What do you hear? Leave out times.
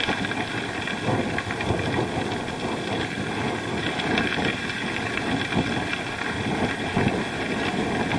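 Wind rushing over an action camera's microphone during a bike ride, with rumbling road noise.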